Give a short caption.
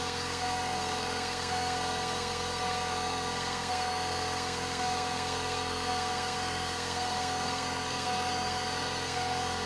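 Steady electric motor hum and whine that holds one pitch throughout.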